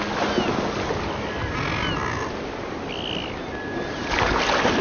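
Seabirds calling, a few short high calls over a steady rushing background of sea and colony noise.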